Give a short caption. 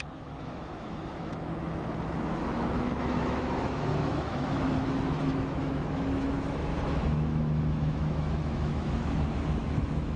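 Heavy diesel tractor-trailer trucks running under load on a steep road, their engines a steady low drone that shifts in pitch as they pass.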